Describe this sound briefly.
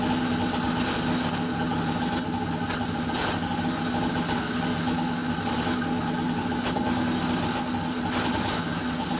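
A motorized bicycle's small two-stroke kit engine idling steadily with the bike standing still, a few sharp clicks sounding over it.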